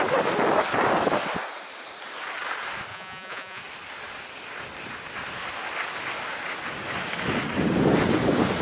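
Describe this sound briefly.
Wind rushing over the camera microphone during a fast downhill run on snow, mixed with the hiss and scrape of edges sliding over packed snow.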